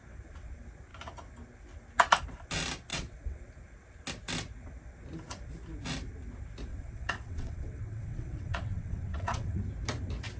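Irregular clicks and taps of small hard plastic items being handled, with a brief rustle about three seconds in.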